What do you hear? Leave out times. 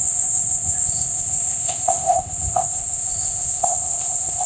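Steady high-pitched drone of insects such as crickets.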